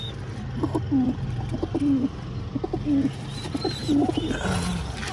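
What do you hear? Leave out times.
Domestic pigeons cooing, one low coo after another.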